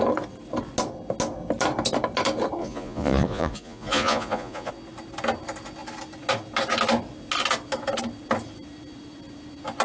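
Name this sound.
angle grinder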